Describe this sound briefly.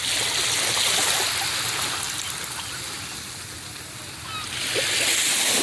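Surf breaking on a sandy beach.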